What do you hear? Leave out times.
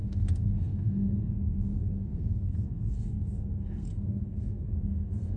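Steady low rumble of a car's engine and tyres, heard from inside the cabin while driving slowly along a paved road.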